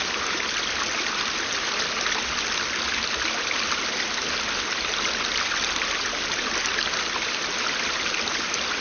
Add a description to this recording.
Recorded with a pair of DPA 4060s and a Marantz PMD661